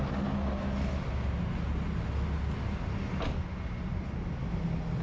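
A car door slammed shut once, about three and a half seconds in, over a steady low engine hum.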